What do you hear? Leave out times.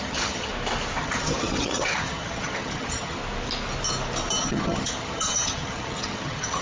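Scattered light clicks and clatter of dishes and cutlery at a table.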